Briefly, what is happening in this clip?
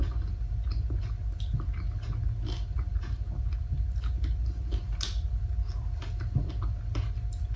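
A person chewing and crunching food close to the microphone.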